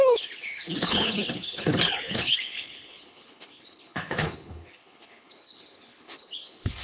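Birds chirping and twittering, opening with a loud falling whistled note. A few short rustling, scraping sounds come through, likely from a miniature plastic hand pump being handled and set down on sand, with a sharp click near the end.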